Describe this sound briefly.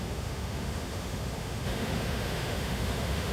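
Little Qualicum Falls in heavy flow: a steady, loud roar of water pouring into a rocky gorge.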